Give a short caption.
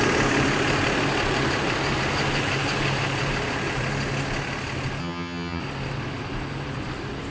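Yard truck's diesel engine running steadily, a low hum that slowly gets a little quieter.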